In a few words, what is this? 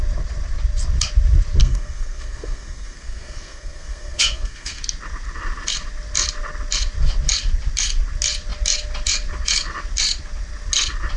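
ratchet wrench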